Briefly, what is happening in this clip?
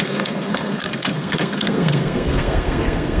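Keys jangling and small metal clicks as a padlock is unlocked and worked off the hasp of a wooden shed door.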